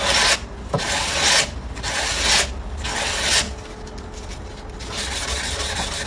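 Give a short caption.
A blade being worked with an abrasive.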